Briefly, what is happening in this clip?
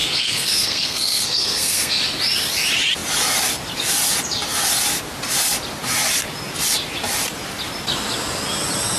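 A paintbrush rubbing back and forth along bare wooden slats in short repeated strokes as brown paint is brushed on, with birds chirping in the background.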